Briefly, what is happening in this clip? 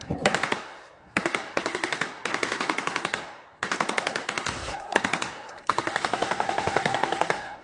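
Machine-gun fire in long, rapid bursts one after another, with short gaps between them: a strafing run by a Jeep-mounted gun.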